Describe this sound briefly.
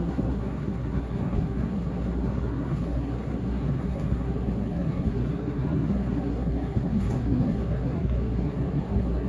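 Frick sawmill running under Caterpillar engine power: a steady, loud engine drone with the big circular saw and carriage working.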